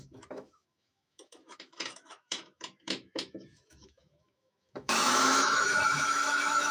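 Short knocks and scrapes as a wooden board is handled. Then, about four and a half seconds in, an electric drill starts suddenly and runs steadily, boring a small hole into a wooden shelf board.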